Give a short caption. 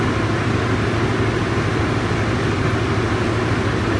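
Steady low hum with an even hiss, holding unchanged throughout.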